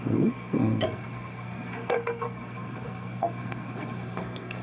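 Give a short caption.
Steady low hum of reef aquarium equipment, with a few short bursts of handling noise and several sharp clicks and knocks.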